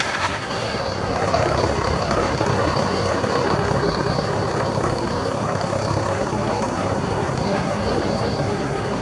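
Tractor engine running steadily at low speed as a tractor passes close by, a steady low hum.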